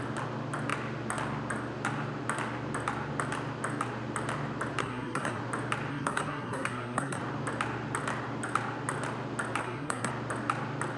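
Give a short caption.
Table-tennis ball being hit back and forth in continuous practice.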